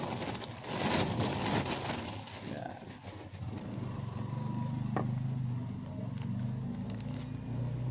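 Plastic courier pouch and clear plastic sleeves crinkling as they are handled, loudest in the first three seconds. From about four seconds in, a low steady hum comes up underneath.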